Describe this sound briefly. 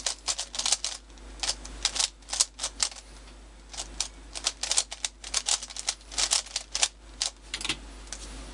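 MoYu Weilong 3x3 speedcube turned at speed during a timed solve: rapid, irregular runs of plastic clicking and clacking as the layers turn, with a few short lulls between runs.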